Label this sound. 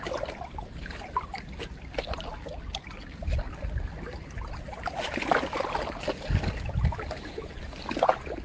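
waves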